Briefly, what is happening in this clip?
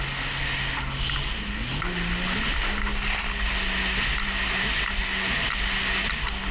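Jet ski engine running under a rushing of wind and water.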